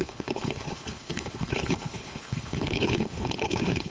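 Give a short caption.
Cloth rustling and soft knocks as a woollen blanket is folded and laid on a yoga mat.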